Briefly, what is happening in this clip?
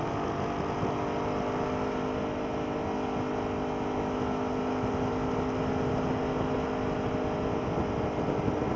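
Ducati Paul Smart 1000 LE's air-cooled L-twin engine running hard at speed.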